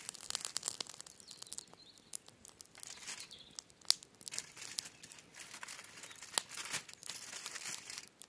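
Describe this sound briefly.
Crinkly food wrapping being handled.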